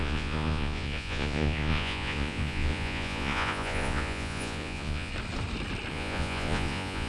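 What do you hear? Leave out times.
Mountain-bike descent on a gravel trail heard from a helmet camera: wind buffeting the microphone, tyres crunching over the loose surface, and the bike rattling and knocking over bumps.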